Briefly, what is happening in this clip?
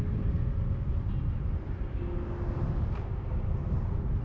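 Wind buffeting the microphone of a camera on a moving bicycle, heard as a steady low rumble.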